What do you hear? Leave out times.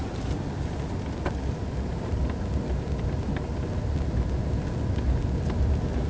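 Car driving, heard from inside the cabin: a steady low rumble of engine and road noise, with a few faint ticks.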